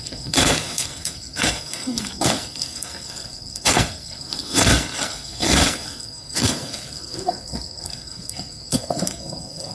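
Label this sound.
hoe digging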